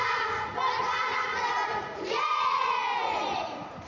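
A group of children shouting a cheer together in unison, in three long drawn-out calls, the last one falling in pitch.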